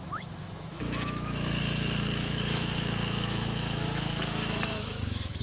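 A motor vehicle engine running steadily with a low hum, cutting in about half a second in and dropping away near the end. A short high squeak sounds once as it starts.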